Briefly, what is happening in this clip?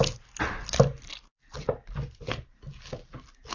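Dough being mixed and kneaded by hand in a glass bowl.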